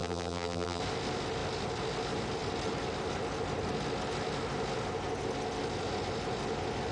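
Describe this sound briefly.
Diesel locomotive running along the track, heard from its cab: a steady engine drone over the rumble and rattle of wheels on rail.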